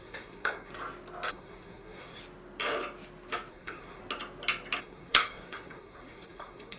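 Hex key clicking and scraping in a bicycle stem's top-cap bolt as it is fitted and turned: a run of irregular sharp clicks with a short scrape about two and a half seconds in, the loudest click about five seconds in.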